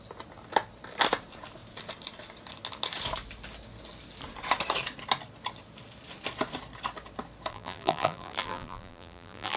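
Plastic wrap on a small card-pack box crinkling and tearing as it is pulled off, with scattered light clicks of cardboard being handled.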